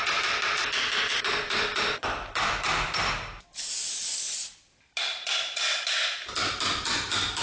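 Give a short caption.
A cordless drill running steadily as it bores into a steel bench-vise jaw.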